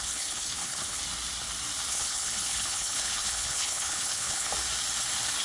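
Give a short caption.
Cubes of cheese sizzling as they fry in a pan, with two sharp clicks of a fork against the pan as pieces are turned.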